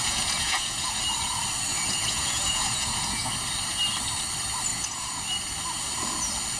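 Outdoor bush ambience: a steady hiss with short high chirps every second or so, and a single sharp click about half a second in.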